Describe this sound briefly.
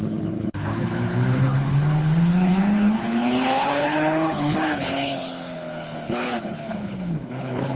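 Car engines revving and accelerating in several short clips joined by abrupt cuts, their pitch rising and falling with the throttle.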